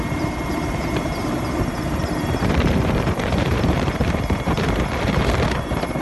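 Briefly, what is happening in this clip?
Steady engine and rotor noise of a helicopter heard from on board, recorded on a phone, with rushing air.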